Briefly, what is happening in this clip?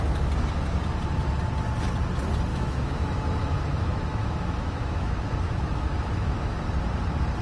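Steady low rumble of outdoor background noise, picked up by the camera of a crashed FPV drone lying still on the ground.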